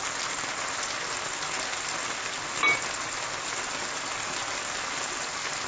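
Rice with monkfish and prawns simmering in a wide pan as the last of the stock cooks off, bubbling and sizzling steadily with fine crackles. One louder pop comes about two and a half seconds in.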